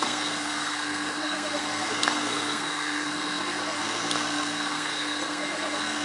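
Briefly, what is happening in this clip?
1978 Hoover Concept One upright vacuum cleaner running on carpet.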